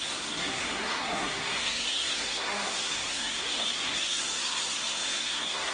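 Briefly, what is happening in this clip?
LarMET ZRG-series board trimmer and its chain conveyors running loud and steady, with trim saws cutting boards.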